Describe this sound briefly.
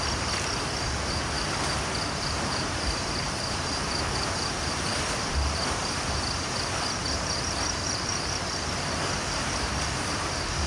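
Crickets chirping in a steady, even pulse at two close pitches, over a constant low rumble.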